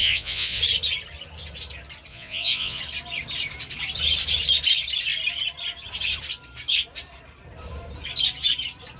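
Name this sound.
budgie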